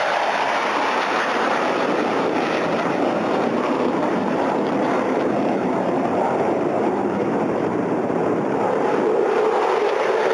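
Jet roar of Blue Angels F/A-18 Hornets in flight: a loud, steady rushing noise whose tone drifts slowly lower and back.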